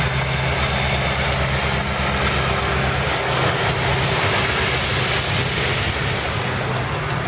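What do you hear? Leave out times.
Diesel tractor-trailers and cars driving past on wet pavement: a steady low diesel engine note runs under tyre noise that swells as vehicles pass close.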